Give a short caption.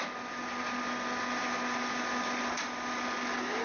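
Ferry's mooring-deck winch machinery.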